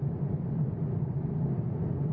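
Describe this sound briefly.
Steady, unchanging rumble inside the cabin of an Airbus A350-900 airliner: engine and airflow noise heard from a passenger seat.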